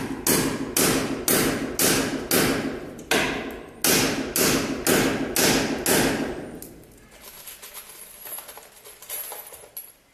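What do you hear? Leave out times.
Hammer driving a nail into the wall to fix a PVC electrical conduit pipe in place.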